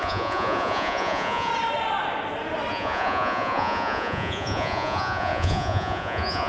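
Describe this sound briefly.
Dodgeball play in a gymnasium: many players shouting and calling over one another, with dodgeballs bouncing and smacking on the hardwood floor several times. The sound carries the reverberation of a large hall.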